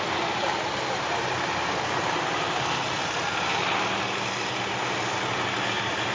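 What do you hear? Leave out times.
Main battle tanks driving past at close range, their diesel engines running and their steel tracks clanking, in a loud, steady mechanical din.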